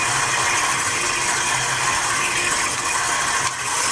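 Stand mixer running, its flat beater paddle churning cream cheese cheesecake batter in a steel bowl: a steady mechanical whine.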